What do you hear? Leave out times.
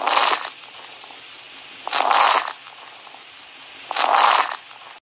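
Recorded stethoscope lung sound of coarse crackles.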